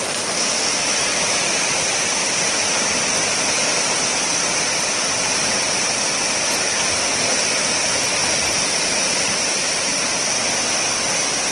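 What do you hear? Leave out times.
Steady rushing of a flooded river, muddy water in spate running fast and turbulent past the banks.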